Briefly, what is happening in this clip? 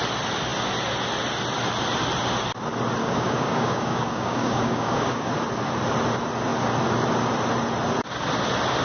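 Heavy rain pouring down in a steady, dense hiss, briefly breaking off a few times.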